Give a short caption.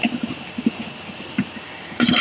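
Handling noise from a small collectable figurine held close to the microphone.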